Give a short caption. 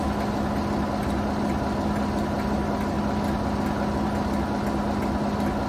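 BR Class 45 diesel locomotive 45041 idling with a steady heavy hum.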